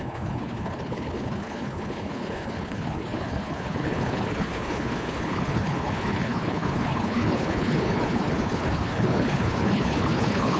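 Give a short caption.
Marx tinplate O gauge train running on tinplate track.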